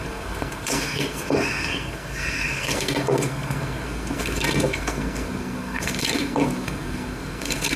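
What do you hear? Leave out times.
A wooden block pressed and knocked against the rim of a thin aluminium can, giving irregular sharp metallic clicks and taps.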